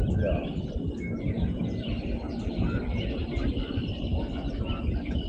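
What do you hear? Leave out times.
A chorus of songbirds, several singing and calling at once, with short chirps and trilled phrases overlapping throughout. A steady low rumble runs underneath.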